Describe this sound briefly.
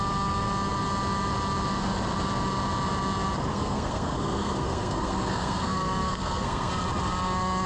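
Shifter kart's Honda CR125 two-stroke engine running hard at high revs.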